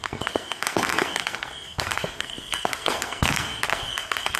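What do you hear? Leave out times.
Many fireworks and firecrackers going off at different distances: an irregular, nonstop scatter of sharp pops and bangs, some loud and close, most far off.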